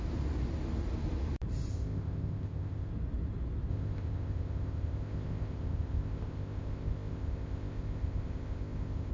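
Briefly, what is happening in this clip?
Camper van driving on a country road, heard from inside the cab: a steady low rumble of engine and tyre noise.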